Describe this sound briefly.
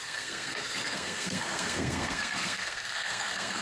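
Bachmann Thomas model locomotive running along the track, its small electric motor and gears whirring steadily, with scattered clicks from the running train.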